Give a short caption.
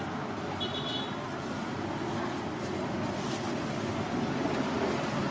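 Steady street traffic noise with passing motor vehicles.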